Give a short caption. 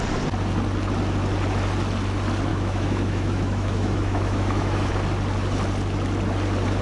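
A small tugboat's engine running steadily under way, a low droning hum, with water rushing and churning in the wake.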